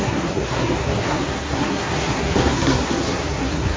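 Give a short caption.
Sea waves washing against shore rocks, with wind buffeting the microphone: a steady rushing noise that swells and eases a few times.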